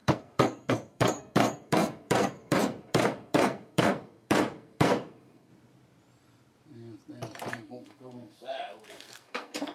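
A mallet tapping a grease seal into a 1985 Chevy K10 front wheel hub: a quick, even run of sharp taps, about three a second, stopping about five seconds in as the seal seats.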